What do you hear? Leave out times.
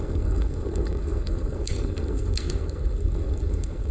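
Campfire burning.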